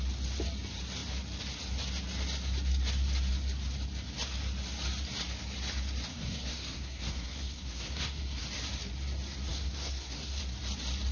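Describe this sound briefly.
A plastic bag worn as a glove rustling and squishing as it rubs seasoning and oil into a raw whole chicken in a stainless steel bowl, over a steady low hum.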